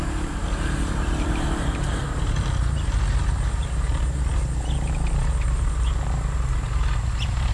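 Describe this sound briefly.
A steady low rumble throughout, with faint scattered ticks above it.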